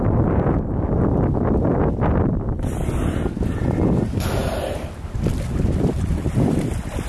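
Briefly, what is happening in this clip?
Wind buffeting the microphone.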